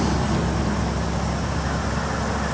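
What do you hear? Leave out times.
A low, steady motor hum over a faint hiss, unchanging throughout.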